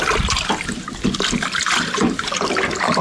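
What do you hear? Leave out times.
Water splashing and trickling at the side of a small aluminum boat, with irregular knocks and thumps on the hull, as a hooked bass is grabbed at the gunwale and lifted aboard.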